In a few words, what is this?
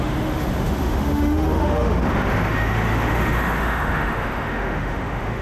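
road traffic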